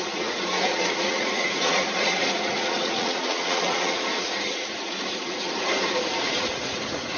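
Handheld angle grinder grinding on a steel frame, a steady abrasive whirring.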